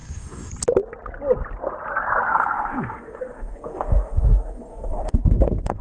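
Water heard through a submerged camera microphone: muffled gurgling and bubbling, with low thuds and splashes from a person's arms and legs moving in the lake water, and a few sharp clicks near the end.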